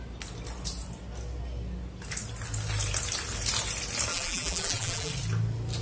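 Water poured from a drinking glass into an empty metal pot, splashing onto the bottom: a few short splashes at first, then a steady pour for about three seconds.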